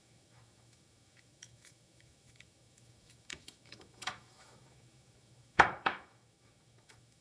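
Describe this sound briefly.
Steel bearing parts and washers of a can seamer roll assembly clicking and clinking as they are handled and fitted together by hand, with about five louder knocks spread through.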